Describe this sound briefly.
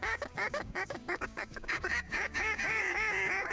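Duck call blown in mallard hen quacks: a few short clicks.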